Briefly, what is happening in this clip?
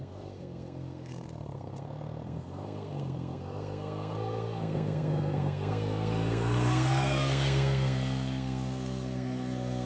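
Dirt bike engine passing by on a gravel road, its pitch repeatedly rising and falling as the throttle is worked.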